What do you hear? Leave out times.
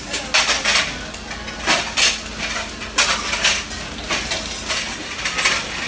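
Buffet-restaurant clatter: china and cutlery clinking in scattered sharp knocks.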